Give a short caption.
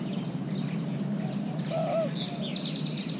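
Many birds calling at once: a steady stream of high chirps and squeaky whistles over lower repeated calls.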